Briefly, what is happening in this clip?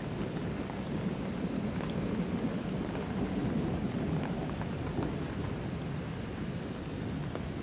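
Night thunderstorm: steady heavy rain falling.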